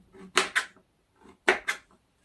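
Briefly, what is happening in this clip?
Kitchen knife cutting through porcini mushrooms and striking a plastic cutting board.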